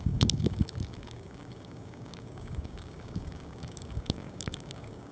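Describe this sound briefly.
Graupel pellets ticking sparsely and irregularly against the microphone and clothing.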